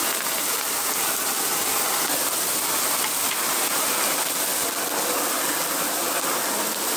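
A handheld gas blowtorch hissing steadily as it flame-sears skewers on a hot griddle, with the griddle sizzling under it. A few faint clicks sound through the hiss.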